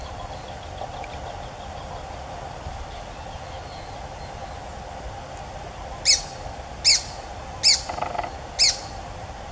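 Grey-breasted parakeet (Pyrrhura griseipectus) giving four short, sharp calls, evenly spaced under a second apart, starting about six seconds in, over a steady faint background drone.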